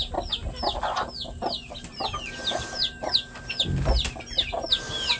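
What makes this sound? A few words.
chick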